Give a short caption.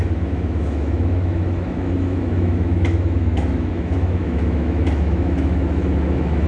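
Diesel locomotive of an MBTA commuter train pulling out, running at the rear of its train.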